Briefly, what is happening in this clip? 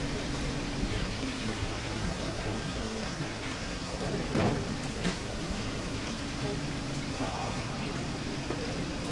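Steady low motor hum with indistinct voices in the background, and a few sharp clicks.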